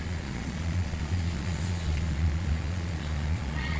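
Steady low rumble of a motor vehicle engine running, with a few faint high chirps near the end.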